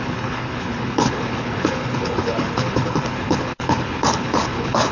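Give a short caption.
Computer keyboard keys being pressed: faint, irregular single clicks, a dozen or so.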